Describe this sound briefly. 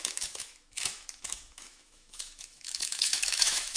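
Panini Contenders football trading-card pack wrappers being torn open and crinkled by hand, in repeated bursts of rustling with short pauses between.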